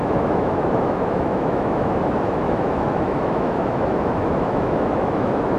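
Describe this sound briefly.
Steady rushing white noise with no distinct events, swelling slightly and easing off now and then.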